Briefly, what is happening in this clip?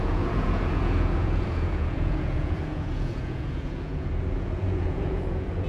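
Steady rumble of passing road traffic.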